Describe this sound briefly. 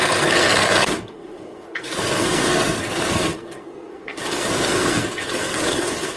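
Sewing machine running as it stitches a seam through two layers of blouse fabric.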